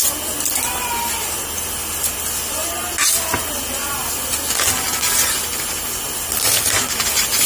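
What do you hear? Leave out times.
Onion being peeled and cut with a knife on a plastic cutting board.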